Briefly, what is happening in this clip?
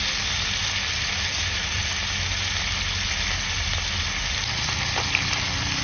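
Chicken pieces frying in hot oil in a nonstick pan: a steady sizzle with an occasional faint pop.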